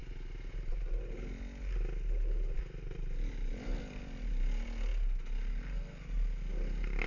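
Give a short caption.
Sherco SE-R 250 two-stroke enduro bike's engine revving up and down as it is ridden over rough trail, with wind rumble on the helmet microphone. Several sharp knocks and clatters from the bike over rough ground.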